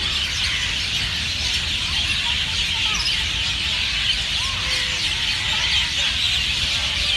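Dense chorus of many birds chirping and twittering in the treetops, a continuous mass of overlapping short calls, over a steady low rumble.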